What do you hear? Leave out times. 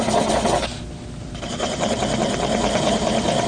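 A fountain pen's flexible italic nib scratching across paper in short writing strokes.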